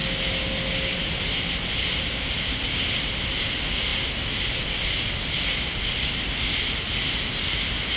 Soundscapes > Urban
AMBRurl-Summer Night, cicadas, distant thunder, 11PM QCF Trussville Alabama iPhone SE2 with Rode i-XY
A late summer night in a wooded neighborhood, Central Alabama. Cicadas, distant thunder.
Summer, cicadas, night, insects, field-recording, thunder